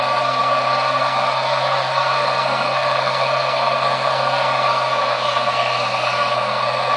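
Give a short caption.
Small belt-driven precision bench lathe switched on and running steadily: an electric motor hum under a steady whine, while it turns down the flange of a model railway wheel.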